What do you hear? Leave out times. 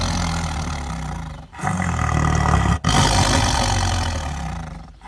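A tiger roaring over its meat in long, low rumbles, four in a row with short breaks between them.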